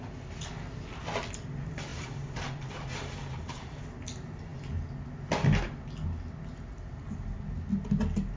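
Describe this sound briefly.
Cardboard McDonald's nugget box handled and opened at the table: scattered crinkles, clicks and knocks.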